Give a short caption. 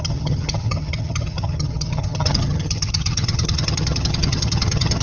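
Motorcycle with sidecar running on the road, its engine drone under heavy wind noise buffeting the microphone.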